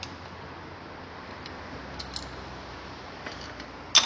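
A few faint, sparse metallic clicks of a screwdriver turning a screw out of a quad-bike engine's cylinder head, over a steady low background hum.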